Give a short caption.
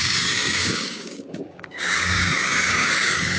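WLtoys 284161 RC car's electric motor and drivetrain whining at high speed as the wheels spin freely with the car held in the hand. It runs in two bursts.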